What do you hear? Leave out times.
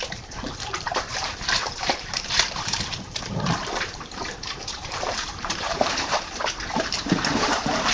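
A dog splashing about in shallow water on concrete, pawing and shoving a rock along the bottom: repeated splashes, sloshing and knocks over a steady hiss.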